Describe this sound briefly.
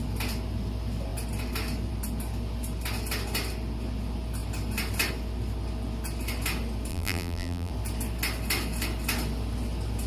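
Irregular wet clicks and smacks, some in quick clusters, from a chinchilla rabbit doe licking her newborn kits clean just after giving birth, over a steady low hum.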